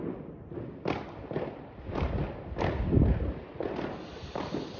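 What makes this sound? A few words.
fireworks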